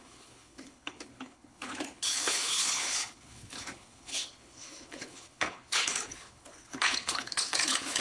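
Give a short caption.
Plastic LEGO bricks being handled and fitted together, giving irregular clicks and rattles.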